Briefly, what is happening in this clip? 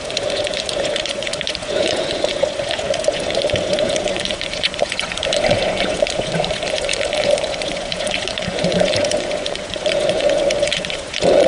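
Muffled underwater sound heard through a camera's waterproof housing while snorkelling.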